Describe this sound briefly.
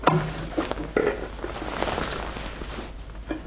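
Handling noises while a spin-on oil filter is fitted by hand in a Mini's engine bay: a string of irregular knocks and clinks against metal engine parts, with rustling of a work jacket.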